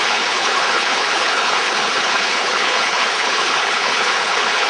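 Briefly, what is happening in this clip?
River water rushing steadily.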